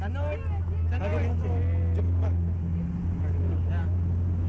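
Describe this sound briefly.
A loud, steady low rumble, with people talking in a group over it.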